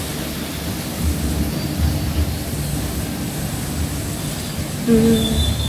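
Breeze buffeting the microphone: an uneven, gusting low rumble. A brief steady tone comes in about four and a half seconds in.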